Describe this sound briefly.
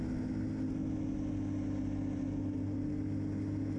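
Snowmobile engine running steadily at cruising speed.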